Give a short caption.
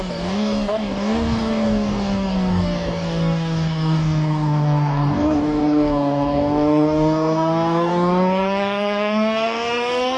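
Triumph Daytona 675's three-cylinder engine, with a decatted header and an unbaffled Arrow exhaust, ridden hard on track. The revs rise and fall repeatedly.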